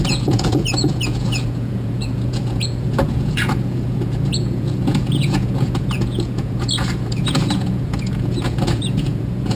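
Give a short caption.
Silkie chicks a few days old peeping, many short high chirps from several birds at once, mixed with light taps and scratching on the brooder floor.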